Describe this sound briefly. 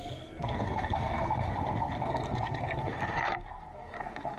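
Scuba diver breathing through a regulator underwater, in slow cycles.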